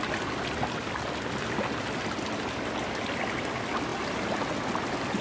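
Water flowing through a small ditch, a steady rush with scattered faint ticks.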